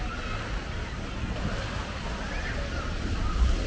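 Outdoor ambience of wind buffeting the microphone with a steady low rumble, with faint distant voices of people around the pool.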